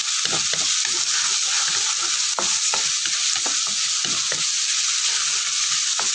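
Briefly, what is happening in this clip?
Diced carrots, peas and corn hitting a hot oiled pan, setting off a steady loud sizzle that starts suddenly. A wooden spatula stirs them through the frying, with many small knocks and scrapes against the pan.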